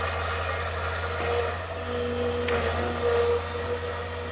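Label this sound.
excavator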